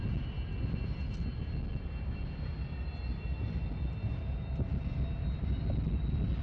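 Norfolk Southern diesel-electric locomotives backing slowly along the track, their engines running with a steady low rumble.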